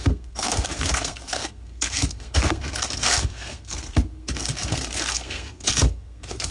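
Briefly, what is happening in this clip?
Crinkling plastic and cardboard handling as a baseball card hobby box is opened and its foil-wrapped card packs are pulled out and stacked on a table, with irregular rustling and a few sharp knocks.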